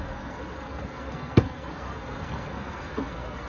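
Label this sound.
car door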